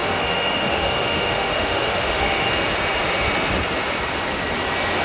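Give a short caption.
Boeing 757-200 jet airliner rolling out after landing on a wet runway.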